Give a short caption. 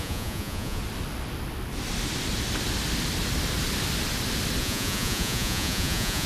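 Water pouring over a concrete dam spillway and churning below.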